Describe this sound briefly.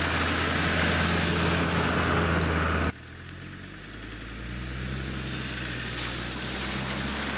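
Land Rover Discovery 2 four-wheel drive crawling along a dirt track, its engine running at low revs and growing louder as it approaches.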